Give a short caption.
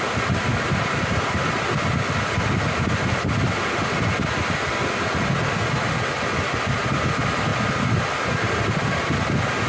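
A fan running: a steady whir of air, with a low, uneven rumble beneath it.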